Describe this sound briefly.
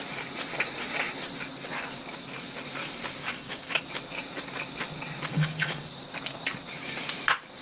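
Close-miked mouth sounds of a person eating: many small, wet chewing clicks.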